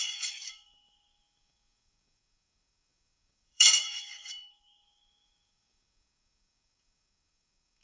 METLImpt Sai Weapon Foley Scrape, Ring
I recorded my Sai to get a variety of metal impacts, tones, rings, clangs and scrapes.
impact, metal